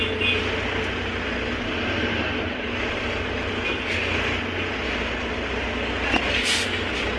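City bus running, heard from inside the cabin: a steady engine drone and road rumble, with a couple of short rattles near the end.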